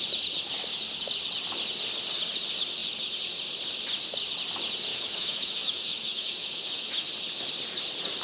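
A crowd of day-old chicks peeping all at once, a steady, dense chorus of high-pitched cheeps.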